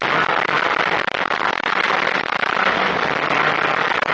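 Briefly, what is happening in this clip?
Renault Clio rally car's engine heard from inside the cabin at full throttle, its revs rising and dropping with gear changes.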